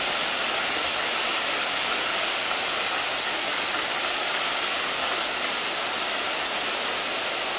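Steady hiss of Urami-no-taki, a thin, low-flow plunge waterfall, splashing down into its pool. A faint steady high whine sits over it, with a few short high chirps, the last and loudest near the end.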